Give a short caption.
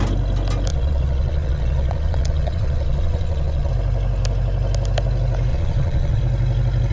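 1973 Ford Mustang Mach 1's V8 idling steadily.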